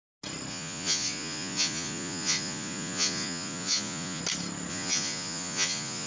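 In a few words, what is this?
hoe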